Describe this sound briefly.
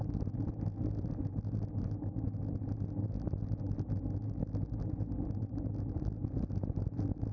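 Steady wind rush over the microphone of a bike-mounted action camera at riding speed, mixed with tyre and road noise.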